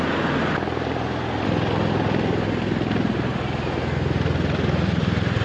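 Tiltrotor aircraft's rotors and turbine engines running, a steady drone with a fast rotor-blade beat that swells louder about four and a half seconds in.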